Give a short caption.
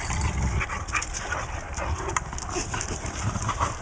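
Two dogs play-fighting.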